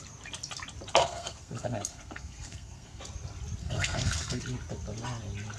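Water splashing and sloshing in a plastic basin as a baby monkey is washed by hand. The sharpest splash comes about a second in, another just before two seconds, and a longer stretch of sloshing around four seconds in.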